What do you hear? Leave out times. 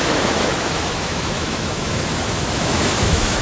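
Ocean surf breaking and washing up a sandy beach.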